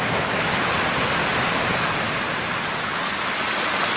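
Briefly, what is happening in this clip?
Small forest brook rushing and splashing over rocks in a steady flow.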